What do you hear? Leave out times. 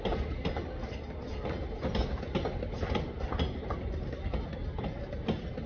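Narrow-gauge passenger coaches and a caboose rolling past, wheels clicking irregularly over the rail joints over a steady low rumble.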